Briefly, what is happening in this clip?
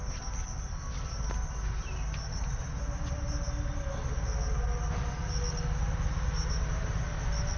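Insects chirping steadily in a high-pitched, pulsing band, over a continuous low rumble.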